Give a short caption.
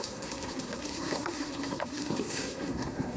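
Kayak paddling: the blades of a double-bladed paddle dip and splash in choppy water, with water dripping and sharp clicks and knocks scattered through.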